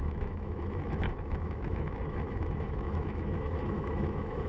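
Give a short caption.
Wind rushing over the microphone of a bicycle-mounted camera while riding: a steady low rumble, with a few short knocks from the road.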